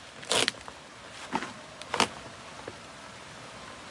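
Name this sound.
knocking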